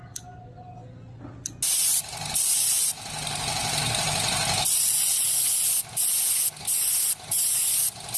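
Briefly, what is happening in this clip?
Spray paint hissing in many short bursts, with brief gaps between them, as the revolver frame is coated black.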